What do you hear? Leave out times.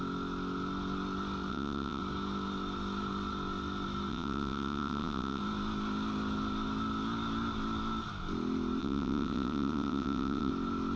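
Suzuki LTR 450 quad's single-cylinder four-stroke engine running under throttle while riding on sand.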